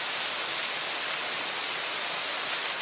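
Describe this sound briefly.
Small mountain waterfall falling down a rock face and splashing onto the rocks below: a steady rushing of water.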